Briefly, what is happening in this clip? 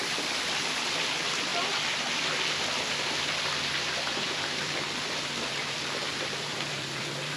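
Water rushing steadily down a stone-cut channel, a constant even rush with no breaks.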